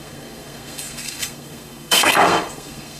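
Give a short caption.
Handling noise at a wooden cutting board as kitchen string is tied around a stuffed whole red snapper.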